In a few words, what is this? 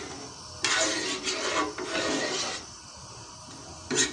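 spoon in pot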